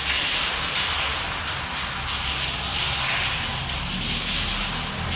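Overhead shower running: a steady hiss of water spraying and splashing.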